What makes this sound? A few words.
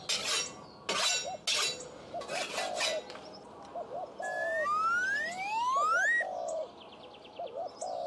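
bird calls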